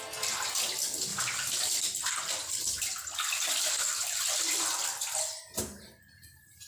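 Dishwashing at a stainless steel sink: water splashing and a metal basin being scrubbed and clattering. A sharp knock a little after five seconds in, after which it goes quieter.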